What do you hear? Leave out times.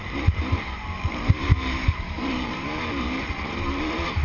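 Off-road motorcycle engine ridden hard, its revs rising and falling again and again as it works through the gears. Heavy wind buffeting and bumps thud on the microphone underneath.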